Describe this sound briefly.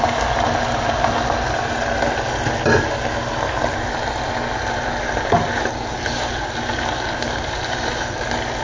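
Sliced onions frying in melted butter in a frying pan: a steady sizzle, with occasional sharp knocks of a spatula against the pan.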